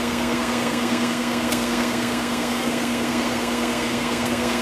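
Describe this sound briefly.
Steady low electrical hum with faint background hiss.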